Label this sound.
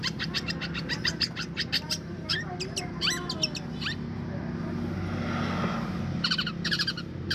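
long-tailed shrike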